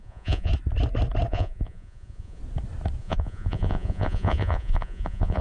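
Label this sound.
airsoft rifle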